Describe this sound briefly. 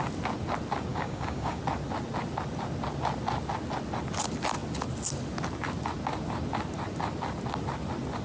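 Lop-eared pet rabbit chewing a green vegetable stalk held out to it: a fast, faint run of crunching bites with a few louder ones.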